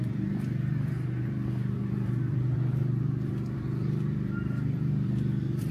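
A steady low mechanical hum, like machinery or an engine running, with light irregular footstep clicks over it.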